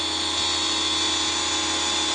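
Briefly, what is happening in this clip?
Electric pressure washer's motor and pump running steadily with a high whine while the wand sprays soapy water drawn in through a high-pressure chemical injector.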